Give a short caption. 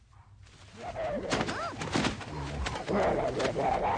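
A scuffle with dogs growling and snarling, mixed with a person's cries.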